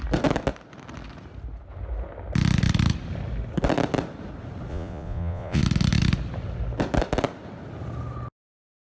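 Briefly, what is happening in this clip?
Pink Storm 48-shot 500 g consumer firework cake firing.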